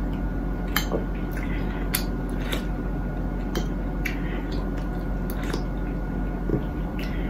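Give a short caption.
Metal spoon clicking and scraping on a ceramic plate in scattered, irregular taps while picking at fish, with soft chewing, over a steady low hum.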